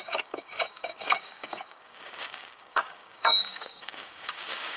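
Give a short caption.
Hand tool striking over and over during camp work: irregular sharp knocks and clinks, many with a thin high metallic ring that hangs on after them.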